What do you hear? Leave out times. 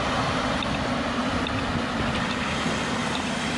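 Narrow-gauge Bogestra M-type tram drawing slowly closer.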